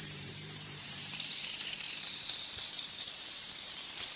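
Steam car wash machine's spray gun hissing steadily as it jets wet steam, set to its wettest setting; the hiss grows fuller about one and a half seconds in. A low hum fades out about a second in.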